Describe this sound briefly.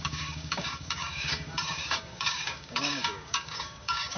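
Egg mixture frying on a large flat iron griddle while a steel tumbler stirs and mashes it in quick rhythmic strokes.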